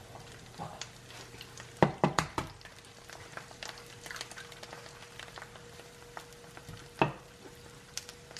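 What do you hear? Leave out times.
Chorizo and onion sizzling in a frying pan, with a faint steady hum beneath.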